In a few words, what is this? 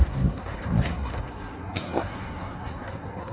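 dog chewing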